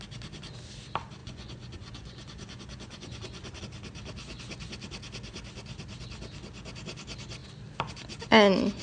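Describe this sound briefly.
Coloring on a coloring-book page: steady soft rubbing and scratching of the strokes on paper, with a few faint clicks.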